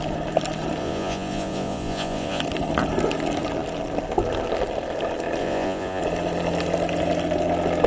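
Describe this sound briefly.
Underwater sound picked up by a GoPro in its waterproof housing: muffled water noise with a steady low hum that shifts and drops out now and then.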